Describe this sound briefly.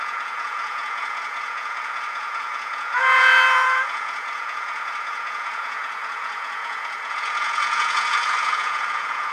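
ESU LokSound 5 sound decoder in a model Australian P class diesel locomotive, playing through a small 22x13x6 mm bass-enhanced speaker: the diesel engine idles.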